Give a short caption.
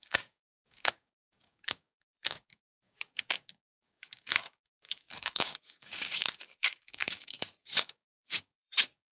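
Foil wrapper of a Kinder Surprise chocolate egg being handled and peeled off, with crinkling and tearing in two longer bursts and many sharp clicks and taps in between.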